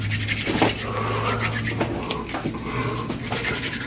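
Palms rubbing together briskly, a fast run of dry rasping strokes, skin on skin.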